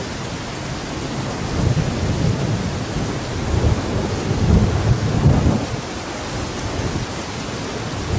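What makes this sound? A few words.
noise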